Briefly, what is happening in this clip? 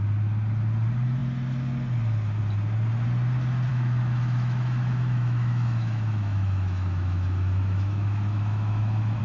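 Heavy diesel engine of construction machinery running loudly and continuously. Its pitch sags and picks back up several times as the load changes.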